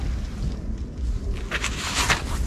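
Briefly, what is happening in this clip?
Gloved hands pressing and working gritty bonsai soil mix around a tree's base, the granules crunching and scraping in a few short strokes late on, as the roots are seated into the mix.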